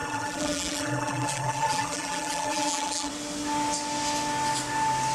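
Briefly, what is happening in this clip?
CNC milling machine cutting a plastic block: a steady spindle whine made of several held tones.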